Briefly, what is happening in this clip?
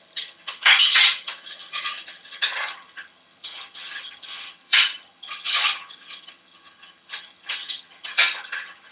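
Hard plastic being handled on a tabletop: a thin-walled 3D-printed wing and a small glue bottle knocking, clicking and scraping in an irregular run of short sounds.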